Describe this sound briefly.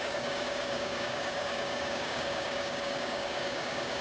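Laser engraver running while it engraves: a steady machine hum and hiss with one held mid-pitched tone, unchanging throughout.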